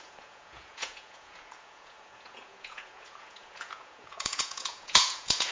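Close-up eating sounds: a crab leg's shell cracking between the teeth, a quick run of sharp cracks and crunches starting about four seconds in, after a single click about half a second in.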